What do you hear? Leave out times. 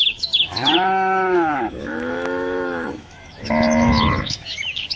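Calves mooing: a series of about nine loud, drawn-out calls that rise and fall in pitch.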